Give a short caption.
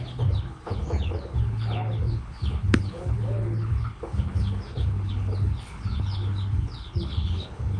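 Chickens clucking, with many short, high, falling cheeps coming thick and fast throughout, over a steady low hum.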